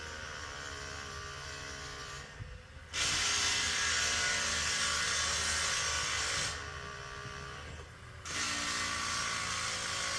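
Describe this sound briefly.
Hammer drill boring anchor holes into concrete for a railing post's base plate.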